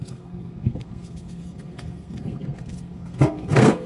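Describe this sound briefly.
Microfiber towel rubbing and scuffing over a vinyl hood decal, with faint scattered rubs and clicks over a steady low hum.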